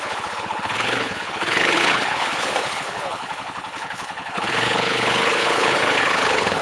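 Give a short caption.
Quad bike (ATV) engine working under load as it drives through a shallow creek, the revs rising and falling with several louder surges, over the noise of churned water.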